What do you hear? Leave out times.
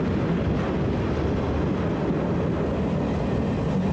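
Freight cars of a CSX mixed manifest train rolling past close by, with a loud, steady rumble and clatter of steel wheels on the rails.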